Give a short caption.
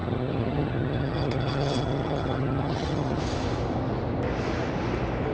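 Steady low rumble and hum of a grocery store's background noise.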